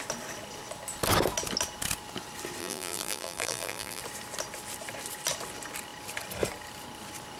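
Paracord being pulled through and worked around a plastic buckle clip by hand: faint rustling and handling, with one sharp click about a second in and a few softer clicks later.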